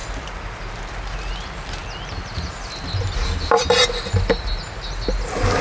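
Large knife cutting pineapple on a wooden board: a sharp knock of the blade on the board about three seconds in, then a longer slice through the rind near the end.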